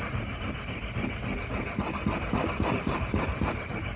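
A knife's D2 steel blade being sharpened on a 400/1000 grit combination whetstone, in quick back-and-forth push-and-pull strokes, about three a second, each a short gritty scrape.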